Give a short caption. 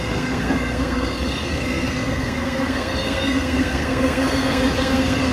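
Intermodal freight cars carrying double-stacked containers and trailers rolling steadily past at speed: a continuous rumble of steel wheels on rail, with a steady squealing tone from the wheels.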